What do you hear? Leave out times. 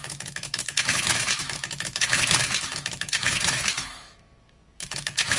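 Olympia mechanical adding machine running through its print cycles.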